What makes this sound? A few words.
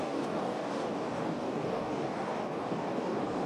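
elevated train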